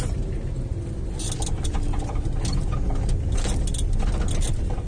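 Steady low engine and road rumble heard from inside a moving vehicle's cabin, with scattered clicks and rattles.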